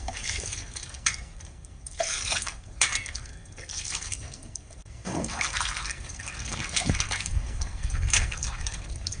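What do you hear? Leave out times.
Water splashing and dripping in a steel basin as hands wash shucked clam meat.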